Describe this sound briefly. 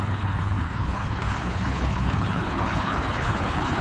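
A diesel semi truck's engine running steadily as the truck pulls away.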